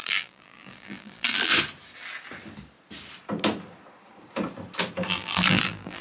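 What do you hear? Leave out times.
Metal bar clamps and plastic quick-grip clamps being set down one after another on a workbench.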